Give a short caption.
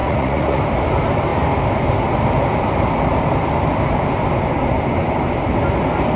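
Metro train (Thomson-East Coast Line set CT251) running at speed through a tunnel, heard from inside the car: a steady, even noise of wheels on rail and the train's running gear, with a faint steady hum mixed in.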